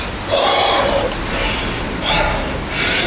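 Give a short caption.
A man breathing hard from exertion, faint.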